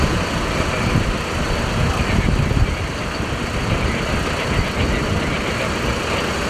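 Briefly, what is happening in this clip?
Fire engine's diesel engine running steadily under a constant rushing noise.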